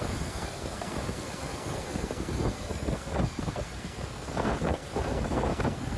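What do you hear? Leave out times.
Heavy surf from a typhoon swell: big waves breaking and crashing over a harbour breakwater and pier, with a constant loud roar of churning whitewater. Strong wind buffets the microphone in gusts throughout.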